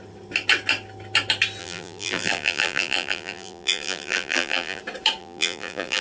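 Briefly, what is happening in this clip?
Kitchen knife cutting through a stack of rolled baklava dough in a round steel tray, the blade clicking and scraping against the tray's metal in quick runs of strokes with short pauses.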